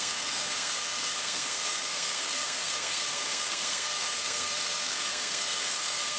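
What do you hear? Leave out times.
Circular sock-knitting machines running: a steady, high-pitched whir with a constant whine.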